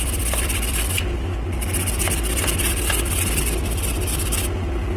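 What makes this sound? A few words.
hand scraping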